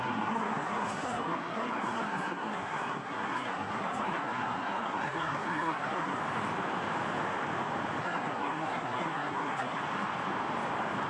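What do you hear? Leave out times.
Steady jet engine noise from a taxiing Boeing 747-8, its four GE GEnx-2B67 turbofans at low taxi thrust.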